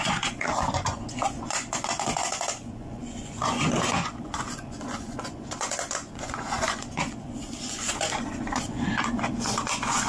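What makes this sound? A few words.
plastic packaging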